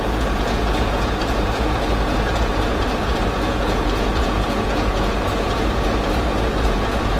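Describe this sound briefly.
HP DeskJet 3772's built-in sheet-feed scanner drawing a page through its rollers: a faint, steady mechanical running of the feed motor.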